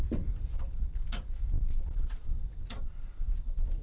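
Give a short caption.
A diesel engine running steadily.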